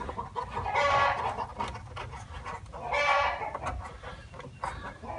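A chicken calling three times, about two seconds apart, each call short and pitched, with light clicks from wire being handled in between.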